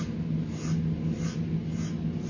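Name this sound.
pastry brush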